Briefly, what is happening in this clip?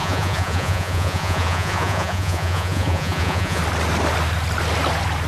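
Shoreline ambience.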